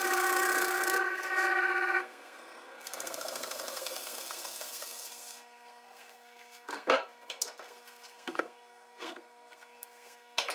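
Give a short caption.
Turning tool cutting the face of a large basswood platter spinning on a wood lathe: a loud rasping cut carrying a steady pitched tone.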